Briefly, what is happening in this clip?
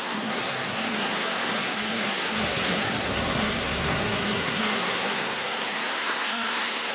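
Wind and water rushing past a sailboat under way on choppy open water, over a faint steady low hum.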